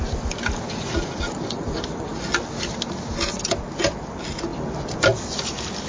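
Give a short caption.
Scattered light clicks and knocks from an engine's lower timing cover being handled and fitted against the block, over a steady background hiss.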